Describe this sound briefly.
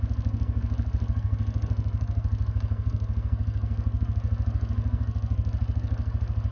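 Farm motorbike engine idling steadily.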